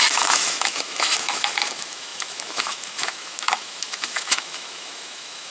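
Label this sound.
handling noise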